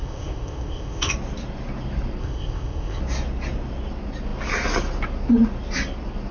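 Eating sounds of a meal of snail curry and rice eaten by hand from a steel plate: scattered soft clicks and rustles of fingers and snail shells. A few short mouth sounds follow, the loudest near the end.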